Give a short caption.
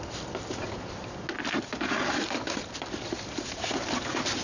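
A dog chewing and tearing at a cardboard box, the cardboard crackling and crunching in irregular bursts with sharp clicks between them.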